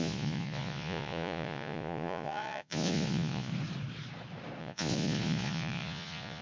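Shoulder-fired anti-tank weapons firing: three loud blasts a couple of seconds apart, each followed by a long rumbling echo that breaks off sharply. A fourth blast starts at the very end.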